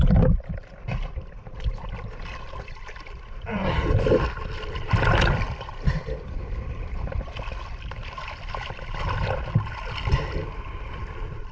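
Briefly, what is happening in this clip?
Water heard through an underwater camera.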